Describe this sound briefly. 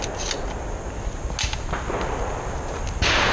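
Sharp clicks and snaps of a shotgun being handled and closed at the shooting stand.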